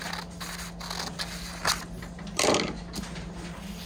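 Scissors cutting across a paper skirt pattern at the hip line: soft cutting and paper rustle, with two louder sharp snips a little after halfway, about two-thirds of a second apart, the second the loudest.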